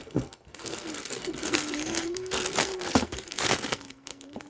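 Plastic packaging crinkling and rustling in irregular crackles as toy claw machine parts are handled and pulled from their bags. A voice holds a long, steady low note through the middle.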